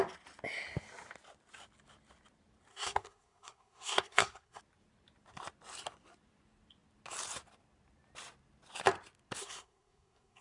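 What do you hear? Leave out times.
Small cardboard box of a Tomica die-cast toy car being opened and handled.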